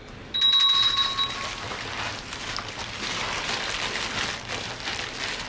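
A bright bell-like ding about half a second in, then a steady rustle and crinkle of paper fast-food wrappers being handled and opened around burgers.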